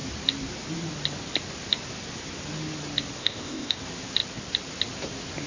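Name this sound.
keyboard clicks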